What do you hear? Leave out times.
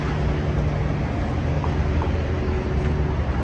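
Downtown street traffic: a steady low rumble of idling and passing vehicle engines.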